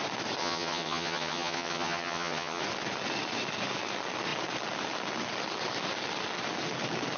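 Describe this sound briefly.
Rain falling on a pond's water surface: a steady even hiss with a few sharper drop ticks.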